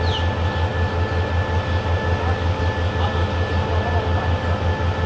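QSY-class diesel-electric locomotive running at low power as it creeps slowly into the platform: a steady low throb, about five pulses a second, with a steady whine above it.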